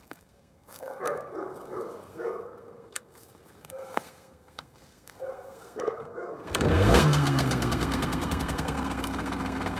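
The Aprilia SX 50's 50 cc single-cylinder two-stroke engine starts about two-thirds of the way in. It catches at once, flares briefly, then settles into a steady idle.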